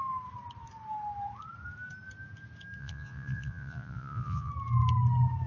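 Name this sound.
siren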